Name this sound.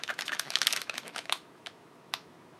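plastic packaging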